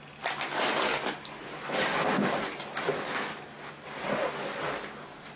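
Rustling and handling noises in a few bursts of about a second each: a plastic pack of baby wipes being put down and items being rummaged out of a bag.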